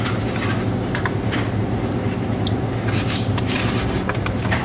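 Paper rustling and brushing as a hand moves over the pages of a large instruction booklet and lifts a page to turn it, with a few light taps, over a steady low hum.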